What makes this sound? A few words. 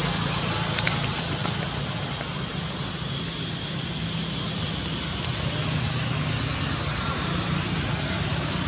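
background noise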